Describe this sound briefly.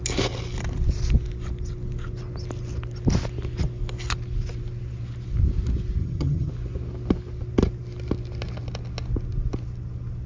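Gravel crunching and scraping close to the microphone as a cat rolls and rubs on the ground, with scattered sharp clicks, over a steady low hum.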